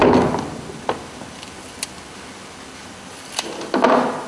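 Handling noise on a workbench: a knock just after the start with a brief ring, a few faint clicks, and another knock near the end as tools and valve parts are picked up and set down.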